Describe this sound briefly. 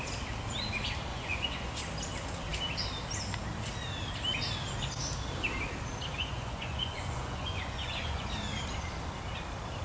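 Woodland birds chirping and singing.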